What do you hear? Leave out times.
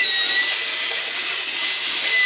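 Hand-held trim router running with a steady high-pitched whine, its pitch dipping briefly as the chamfer bit cuts along the edges of MDF strips.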